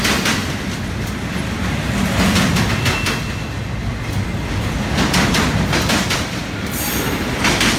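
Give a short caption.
Freight train of double-stack container well cars and refrigerated boxcars rolling past close by, its steel wheels clicking over the rail joints in a steady rhythm.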